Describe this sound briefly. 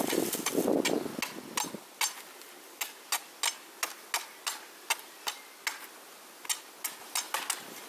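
A large knife chopping at a dry stick held in the hand.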